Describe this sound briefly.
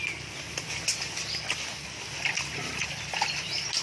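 Close-up eating sounds: a man chewing a mouthful with his lips closed, giving irregular wet smacking clicks.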